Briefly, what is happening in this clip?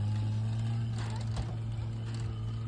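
Steady low hum of a running engine, holding one pitch with no revving.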